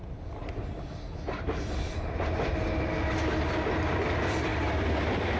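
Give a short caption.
Light-engine consist of ALCO diesel locomotives drifting downhill past at close range.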